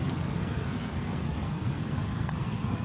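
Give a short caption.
Steady outdoor background noise: an even low rumble with hiss above it, with no distinct calls or knocks.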